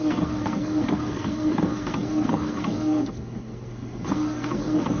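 Epson XP-255 inkjet printer printing: the print head carriage shuttles back and forth in a fast, even rhythm, pauses for about a second a little past the middle, then starts again.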